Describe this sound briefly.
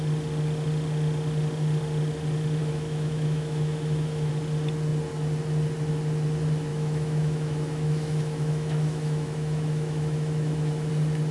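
A steady low machine hum, unchanging throughout.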